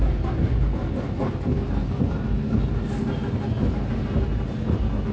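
Steady low rumble of a large street crowd, with scattered indistinct voices.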